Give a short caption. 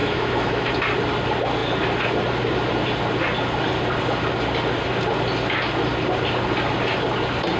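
Aquarium gravel vacuum siphoning water from a tank into a bucket.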